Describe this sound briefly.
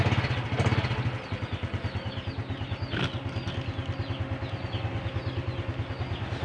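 Honda Supra X 125 FI's single-cylinder four-stroke engine being started: a few irregular knocks.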